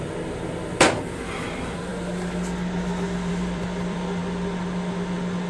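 A plastic toilet seat is let down and clacks once onto the stainless-steel bowl about half a second in. From about one and a half seconds in, a steady low electric hum runs under the small restroom.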